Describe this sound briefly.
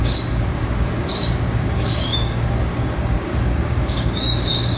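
Young male Russian canaries singing: a continual run of varied chirps and trills, with a few held whistled notes, over a steady low hum.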